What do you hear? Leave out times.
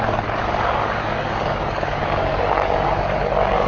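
AH-64 Apache attack helicopter hovering and manoeuvring low, its main rotor and twin turboshaft engines running steadily with a deep drone under the rotor noise. The level swells and eases as it moves.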